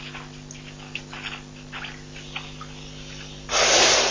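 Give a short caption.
Steady electrical mains hum and hiss from the waterhole camera's microphone.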